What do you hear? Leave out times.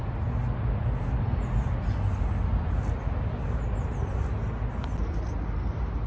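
Outdoor background noise: a steady low rumble with a faint hiss above it, without any distinct event standing out.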